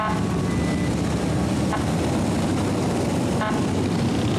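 Several cruiser motorcycles riding past, their engines running steadily and loudly, with two short horn toots, one just after the start and one about three and a half seconds in.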